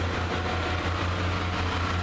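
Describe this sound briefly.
Northern Rail diesel multiple unit's underfloor diesel engine running at a steady idle: a deep, unchanging hum.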